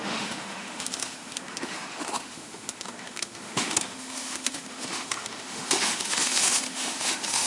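Paper shooting target and bulletproof vest rustling and crinkling as they are handled and pulled about, with irregular sharp crackles, busiest near the end.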